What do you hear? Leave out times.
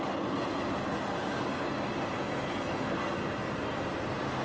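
Double-stack intermodal container cars of a freight train rolling past, their steel wheels running steadily on the rails.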